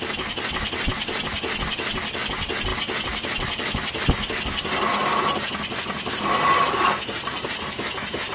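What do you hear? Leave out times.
Large model oscillating (wobbler) steam engine, 2½-inch bore, running on compressed air fed by a hose: a steady, fast rasping chuff of exhaust and mechanism.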